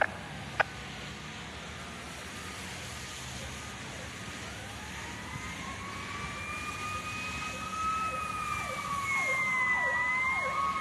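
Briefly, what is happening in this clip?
Fire engine (a 2003 Pierce Enforcer pumper) responding with its siren wailing, rising and falling in pitch.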